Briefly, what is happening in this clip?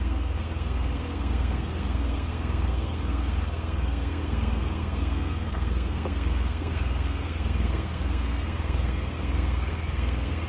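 Cordless power ratchet running on the thermostat housing bolts of a Chevy Cruze 1.4 engine, its motor whine rising in pitch as a bolt spins loose.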